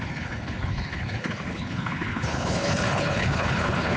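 Crawler dozer's diesel engine running, heard from some way off at first. About two-thirds through, the dozer is suddenly close and louder, with a brief whine that rises and falls as it works.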